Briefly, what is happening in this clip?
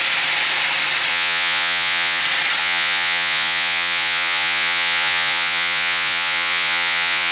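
Electric angle grinder fitted with a sanding disc running steadily as small wooden pieces are sanded against it: a continuous high hiss over a faint motor hum.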